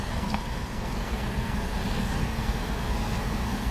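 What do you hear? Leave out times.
Steady static noise on an off-air TV recording.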